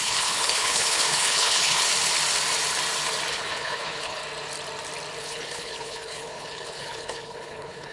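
Water poured in a steady stream into a hot non-stick pot of fried pork riblets and rice. It hisses loudly at first; about three and a half seconds in the high hiss fades, and the pour goes on more quietly into the filling pot.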